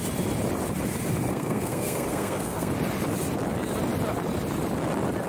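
Wind rushing over the microphone during a motorcycle ride, a loud steady roar of noise with the ride's road noise beneath it.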